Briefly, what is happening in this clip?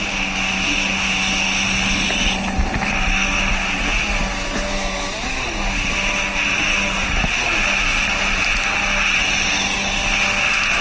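Kawasaki 650 TS jet ski's two-stroke engine running steadily under way, with water rushing past the hull.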